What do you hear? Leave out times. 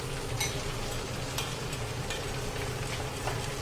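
Thin slices of marinated chicken breast sizzling steadily in oil in a non-stick frying pan, with a few light clicks as metal tongs turn them against the pan.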